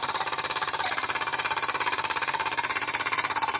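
Bowman live steam engine running steadily, its cylinder chuffing in a fast, even beat over a hiss of steam. It is running well.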